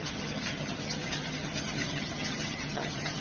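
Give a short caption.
A steady motor-like whir with hiss, like a kitchen fan, under a few faint light ticks as seasoning is shaken over foil-wrapped fish.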